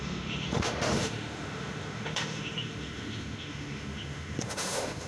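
Two sharp knocks in quick succession about a second in, then fainter clicks later, from tools or metal parts being handled during motorcycle engine work, over a low steady background hum.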